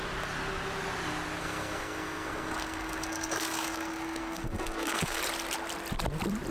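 A hooked carp of about 60 cm splashing and thrashing at the water's surface as it is brought in. Several sharp splashes come in the second half, over a steady low hum and constant water noise.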